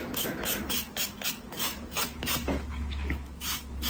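Nail file rasping across a fingernail in short, faint back-and-forth strokes, about three to four a second, roughening the nail surface to prepare it for the base gel.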